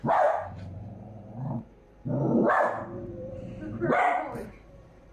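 Pet dog barking at nothing, three loud single barks a second or two apart.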